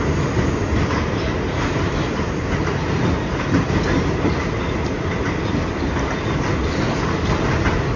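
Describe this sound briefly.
New York City subway 1 train running on the rails.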